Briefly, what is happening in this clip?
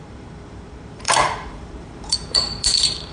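Glass beer bottle being handled and opened: a few soft knocks.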